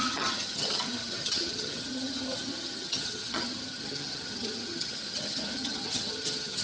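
Shrimp and scallops sizzling on a hot teppanyaki steel griddle, a steady frying hiss. Several sharp clicks and scrapes of a metal spatula and fork against the plate.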